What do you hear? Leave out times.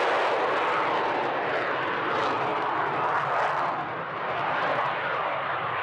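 Lockheed Martin F-35B's F135 afterburning turbofan, a loud jet roar with a slowly sweeping, phasing quality as the fighter passes low.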